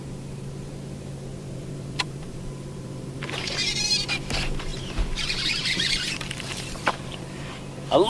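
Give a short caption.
Baitcasting reel and fishing line during a hookset on a bass: a single click.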